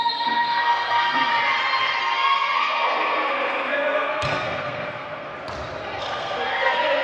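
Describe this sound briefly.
Voices shouting and calling out, echoing in a large sports hall during a volleyball rally.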